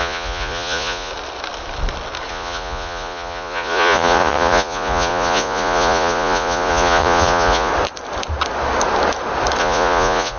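Foil-lined chip bag crinkling and crackling as taco meat and toppings are spooned and dropped into it, with a low wind rumble on the microphone. The crinkling grows louder about three and a half seconds in.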